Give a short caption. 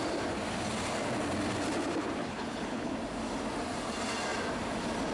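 Double-stack container cars of a CSX intermodal freight train rolling past, a steady loud rumble of steel wheels on rail with a repeated clatter as the wheels cross the rail joints.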